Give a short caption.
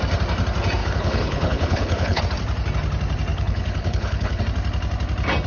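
John Deere 440 crawler dozer's engine running steadily as the machine moves on its tracks.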